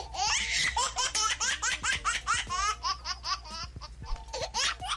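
A young child laughing in a long run of quick, high-pitched giggles, about five a second.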